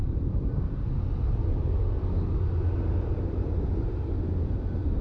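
Wind buffeting the microphone: a steady, ragged low rumble.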